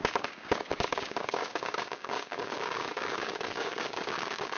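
A long string of firecrackers going off: separate sharp bangs at first, quickening after about a second and a half into a dense, continuous rattle of cracks.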